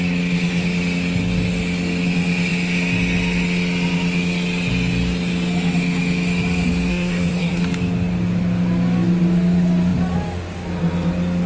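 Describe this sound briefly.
Self-serve car wash bay's pump running with a steady hum while the spray gun hisses out tire cleaner.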